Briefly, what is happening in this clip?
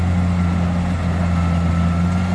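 Kubota DC70 combine harvester's diesel engine running steadily at a constant pitch as it cuts and threshes rice, with a steady mechanical noise over the engine hum.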